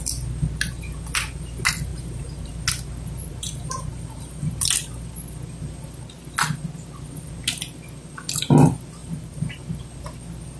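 A person chewing food, with irregular mouth clicks and smacks about once a second; the loudest, fuller one comes about eight and a half seconds in.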